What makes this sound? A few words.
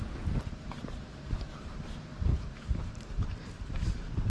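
footsteps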